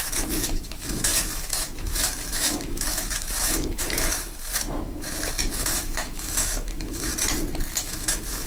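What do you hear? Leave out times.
Small handheld plastic pencil sharpener shaving a wooden 2B pencil: a faint run of repeated rasping, grinding strokes with small clicks as the pencil is turned in the blade, giving a very sharp point.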